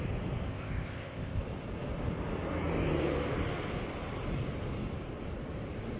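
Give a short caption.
Wind rushing over the microphone of a camera on a moving bicycle, mixed with passing traffic.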